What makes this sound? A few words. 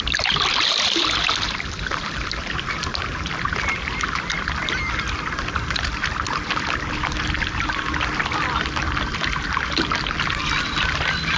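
kayak paddle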